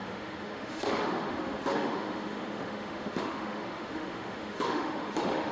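Tennis rally: a ball struck by rackets and bouncing on the court, five sharp pops that echo around an indoor tennis hall over a steady hum.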